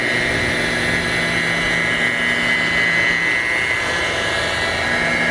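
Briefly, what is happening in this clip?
Corded rotary polisher running steadily with a wool pad, buffing polish on a car's painted hood: a steady motor whine over a lower hum.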